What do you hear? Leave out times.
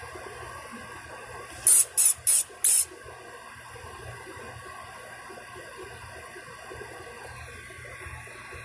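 Steady machine hum with several steady whining tones, typical of window air-conditioning units running.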